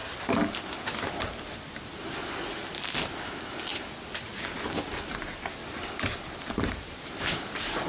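Hands tucking moss in among dry twigs around floral foam: soft, scattered rustling and crackling, with a few louder crackles, two of them near the end.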